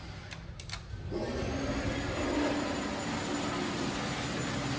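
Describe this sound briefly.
Commercial wall-hung Kohler Kingston toilets flushing on their flush valves: a loud, steady rush of water with a low whine from the valve.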